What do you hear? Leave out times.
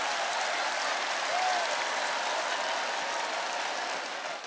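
Large audience applauding.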